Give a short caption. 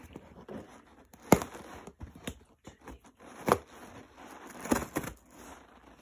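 Packing tape on a cardboard box being scraped and slit open with a small cutter, and the box handled: an irregular run of short scratches, scrapes and taps.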